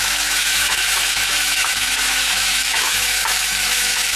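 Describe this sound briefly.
Cream-style sweetcorn and mushrooms sizzling in a hot nonstick frying pan while a wooden spatula stirs them. The spatula's scrapes and taps on the pan come through as frequent short clicks over a steady sizzle.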